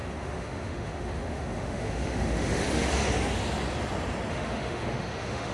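Articulated city bus driving past close by: its engine rumble and tyre noise swell to a peak about halfway through, then fade as it moves off.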